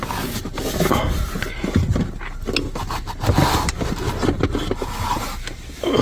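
A hand rummaging down inside a narrow plastic center-console slot, feeling for a dropped key: irregular scraping and rubbing with scattered small clicks and knocks.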